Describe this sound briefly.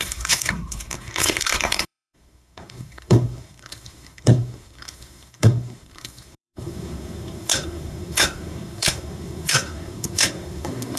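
Hands playing with slime. First comes crunchy crackling as a sprinkle-topped slime is broken open.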